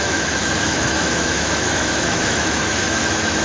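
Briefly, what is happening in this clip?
Steady hum and hiss with a few faint constant whining tones, like the running noise of fans or a sound system; no distinct events.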